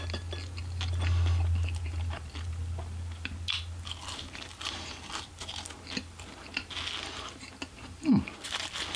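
Close-miked chewing of french fries with small wet mouth clicks. There is a sharp click about three and a half seconds in, and near the end a short sound that falls steeply in pitch.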